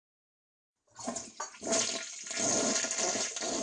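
Loud rushing water that starts suddenly about a second in, after dead silence.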